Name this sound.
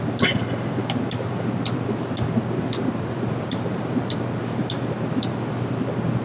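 computer mouse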